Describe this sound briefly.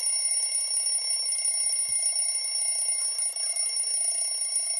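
Alarm clock ringing steadily, a continuous high-pitched ring.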